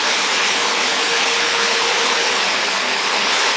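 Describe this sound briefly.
Steady rushing noise of a factory hall, with a uPVC stacking sliding door's panels running along their track.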